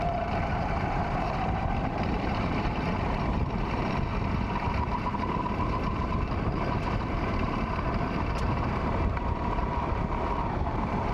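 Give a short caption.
Go-kart engine running hard on the track, over the rush of wind at the onboard microphone.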